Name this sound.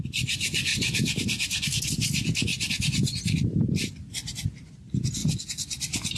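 plant stems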